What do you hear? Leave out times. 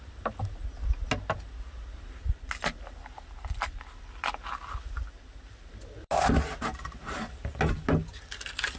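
Knife chopping bell peppers on a wooden cutting board.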